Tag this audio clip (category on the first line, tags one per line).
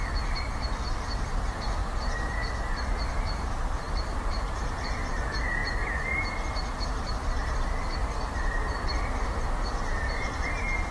Soundscapes > Nature
raspberry-pi
field-recording
meadow
nature
soundscape
natural-soundscape
phenological-recording
alice-holt-forest